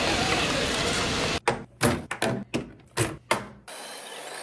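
An RC truck driving through water, with water rushing over its body and a steady noise from the running vehicle. This cuts off suddenly about one and a half seconds in and is followed by a quick run of about seven sharp knocks, then a quieter steady hiss.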